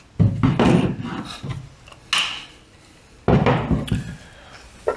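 Handling noises from tools and parts being picked up and moved: rubbing and scraping in three stretches, with a sharp knock a little over two seconds in.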